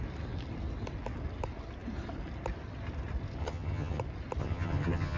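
Riding noise picked up by a jostled cellphone microphone on a moving bicycle: a low rumble of wind and tyres on pavement, with sharp clicks and knocks every half second to a second as the phone bounces.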